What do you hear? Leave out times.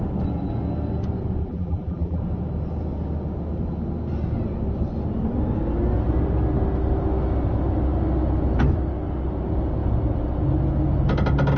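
Tractor-drawn Grimme GL 32B potato planter at work: the Fendt 828 Vario's steady engine drone with the planter's wheels and soil-working tools rattling and scraping through the soil.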